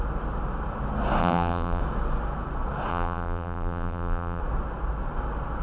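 Car driving at about 30 mph: a steady low rumble of road and engine noise, with oncoming vehicles whooshing past about half a second in, again around two and a half seconds in, and near the end.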